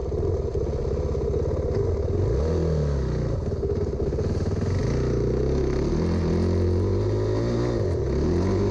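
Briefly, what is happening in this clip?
Enduro motorcycle engine, heard from on the bike, running hard across snow; its pitch rises and falls again and again as the throttle is worked.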